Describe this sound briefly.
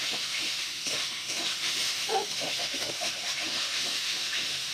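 Potato cubes sizzling in hot oil in a wok, stirred with a metal spatula that scrapes and clicks against the pan.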